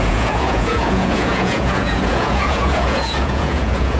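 Diesel tractor truck pulling a loaded flatbed semi-trailer driving past, its engine running steadily with a low rumble, and the trailer clattering over the rough concrete road.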